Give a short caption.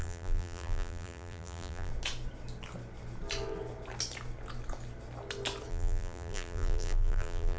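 Close-miked chewing, biting and lip-smacking of a jalapeño cheddar sausage in a bun with peppers and onions: wet mouth clicks and smacks at an irregular pace.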